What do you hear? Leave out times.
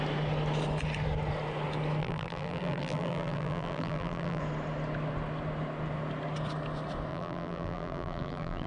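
Wind and water noise on a kayak moving across open water, with a steady low hum underneath.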